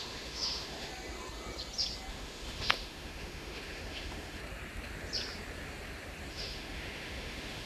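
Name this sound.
bird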